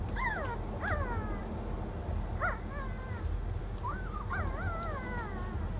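Young Rottweiler–Doberman cross puppy whining: a run of short, high cries, each rising then falling in pitch, with a pause of about a second and a half after the first four.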